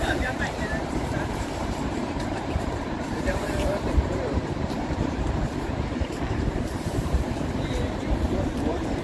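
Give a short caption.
Outdoor city ambience heard while walking: a steady low rumble, with passers-by talking faintly here and there.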